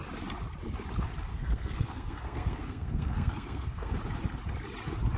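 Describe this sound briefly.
Wind rumbling on the microphone over the wash of shallow seawater, with small splashes as people wade through it.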